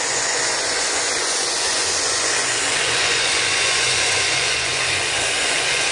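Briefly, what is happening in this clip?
Radio-controlled model M41 Bulldog tank driving on grass: a steady whir of its electric drive motors, gearboxes and tracks that swells and fades as it moves nearer and farther.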